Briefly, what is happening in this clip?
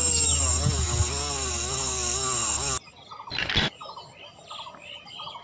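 Small yellow plastic DC gear motor driving a thread-spool winch, running with a whine whose pitch wavers.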